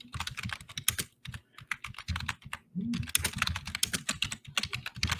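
Typing on a computer keyboard: quick runs of keystrokes with short pauses between them, stopping just before the end.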